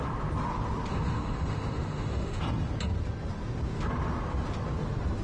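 Racquetball rally on an enclosed court: sharp smacks of the ball off racquets and walls, one near the start and two close together about two and a half seconds in, each ringing briefly in the court. A steady low rumble runs underneath.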